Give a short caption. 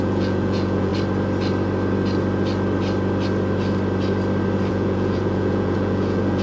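A steady mechanical hum runs throughout.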